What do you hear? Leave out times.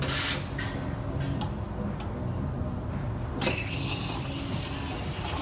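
Espresso machine steam wand hissing in several short bursts of steam, with a milk pitcher held at the wand.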